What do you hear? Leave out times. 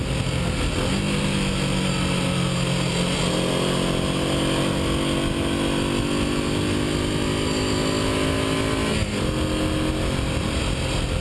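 Vintage motorcycle engine running under way on the road, its pitch rising and falling with the throttle, with three short gear changes spread through the ride. A steady rush of wind noise lies over it.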